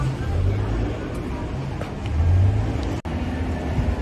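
City street ambience: a steady low rumble of road traffic with passers-by talking, and a momentary cutout in the audio just after three seconds in.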